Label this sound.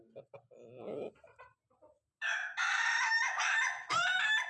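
rooster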